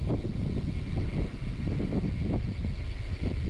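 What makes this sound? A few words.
vehicle noise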